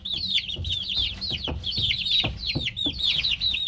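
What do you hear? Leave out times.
Baby chicks peeping.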